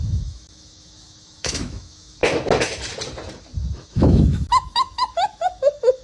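Knocks and thumps as a cat scrambles off a bed, the heaviest thump a little after halfway, followed by a quick falling run of about ten pitched notes.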